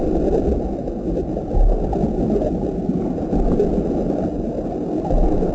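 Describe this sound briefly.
Muffled steady rushing and gurgling of aquarium water circulation.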